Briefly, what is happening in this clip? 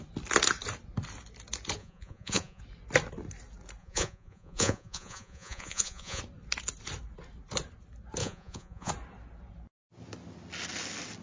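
Hands squishing and stretching a clear glitter slime, with a long run of sharp wet pops and clicks as trapped air bursts. After a short break, a brief soft crackle as a hand presses into a tray of bubbly blue slime.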